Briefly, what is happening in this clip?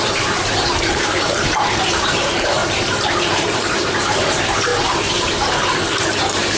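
A steady background hiss, with a few faint clicks of a metal fork against a ceramic plate as fried fish is picked apart.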